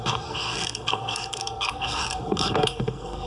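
Scattered small clicks and light scrapes of tumbled crystal stones being handled and pressed into place while gluing with a hot glue gun, with two sharper clicks near the end.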